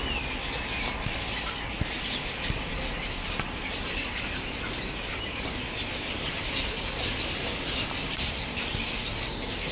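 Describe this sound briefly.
A large flock of starlings chattering.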